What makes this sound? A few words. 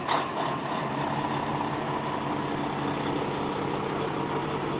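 truck engine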